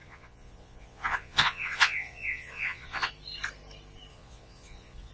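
Computer keyboard keys tapped at an irregular pace as a short hex colour code is typed. Partway through, a brief run of high chirp-like tones is heard.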